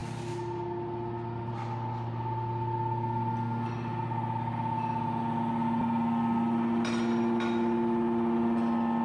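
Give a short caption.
Hydraulic power unit of a 200-ton metal shaving baler running with a steady hum. Sharp knocks come and go over it, with a quick run of them late on.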